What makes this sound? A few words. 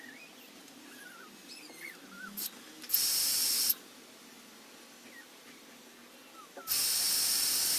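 drill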